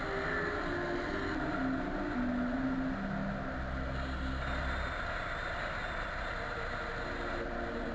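Steady wind and rolling noise picked up by an action camera on a mountain bike moving along a paved road.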